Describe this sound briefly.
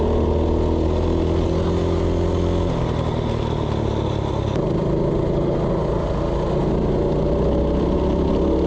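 A DuroMax 208cc single-cylinder four-stroke engine drives a minibike through a centrifugal clutch while it is ridden. The engine note climbs and drops several times as the throttle is opened and eased off.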